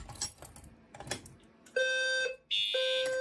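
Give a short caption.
Fire alarm horns sounding the code-3 temporal pattern: three short blasts, a pause, repeating. The alarm signal that a walk test sets off.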